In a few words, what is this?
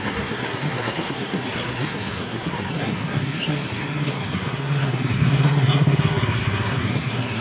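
engine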